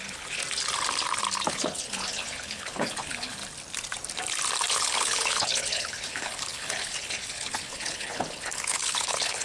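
Coconut milk trickling and splashing through a plastic strainer into a steel bowl as wet grated coconut is squeezed by hand, with louder spells about half a second in and again about halfway through.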